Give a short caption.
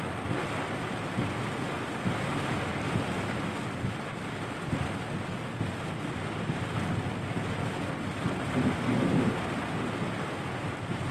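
Heavy rain pelting a car's roof and windscreen, heard from inside the moving car as a dense, steady hiss.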